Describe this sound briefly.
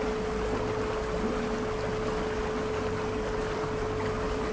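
A steady 432 Hz tone held unchanged over a constant hiss like rushing water or rain.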